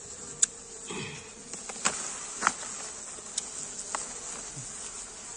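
Honeybees buzzing around broken-out comb, one passing close with a falling pitch about half a second in. Several sharp clicks and rustles come from the comb being handled on a plastic sack.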